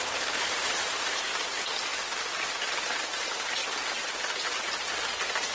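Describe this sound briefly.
Steady rain falling, an even hiss, with occasional sharp ticks of single drops landing close by.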